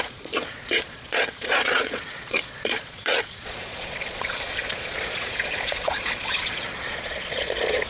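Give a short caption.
A steel ladle stirs and scrapes thick liver masala in a pot with a run of knocks against the pot.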